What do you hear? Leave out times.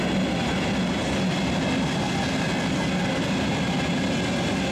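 Freight train of tank wagons rolling past at speed, a steady loud rumble and rattle of wheels on rails.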